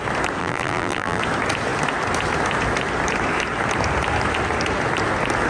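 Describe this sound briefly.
Audience applauding steadily.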